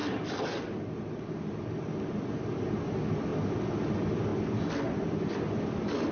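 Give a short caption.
Cordless drill-driver working screws on a truck's cowl in several short bursts of rapid clicking, over a steady loud rumble.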